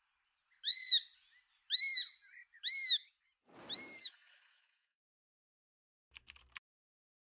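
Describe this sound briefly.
Eurasian sparrowhawk calling: the tail of a rapid chattering series.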